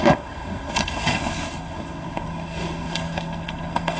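Two sharp knocks at the very start, then a short rustling scrape about a second in, then quiet with a faint hum. These are handling knocks and scuffs from work at the battery bank while the batteries are being shifted.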